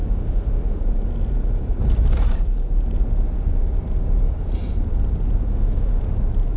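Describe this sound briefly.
Steady low road and engine rumble inside a Ford F-350 pickup's cab while driving.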